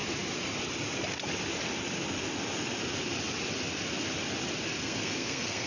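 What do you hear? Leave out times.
Fast river water rushing in whitewater.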